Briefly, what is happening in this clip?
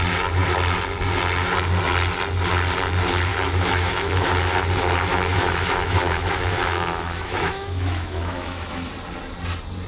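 Radio-controlled helicopter in flight, its rotor and motor droning steadily, the pitch sweeping up and down as it manoeuvres.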